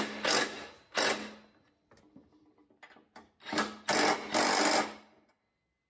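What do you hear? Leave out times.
Cordless impact tool tightening the mower blade bolts onto the deck spindles.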